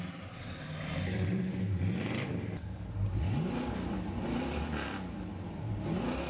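1966 Pontiac GTO's 389 cubic-inch V8 running and being revved in place several times, the pitch rising and falling with each blip of the throttle.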